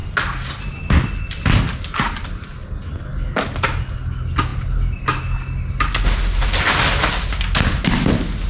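Coconuts plucked from a palm dropping and thudding onto the ground: a dozen or so sharp thuds, the loudest about one and a half seconds in and again near the end, with a longer rustling noise in the second half.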